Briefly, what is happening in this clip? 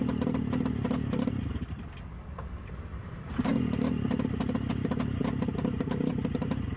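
Freshly rebuilt Buran snowmobile engine, a two-cylinder two-stroke, test-run on a stand.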